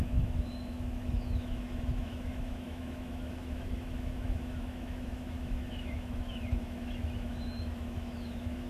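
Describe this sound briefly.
Truck engine idling with a steady low hum and rumble, with a few faint, short bird chirps over it.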